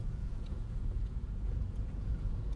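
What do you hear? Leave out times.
Renault Clio 197's 2.0-litre four-cylinder engine and road noise as the car drives at low speed, a steady low rumble.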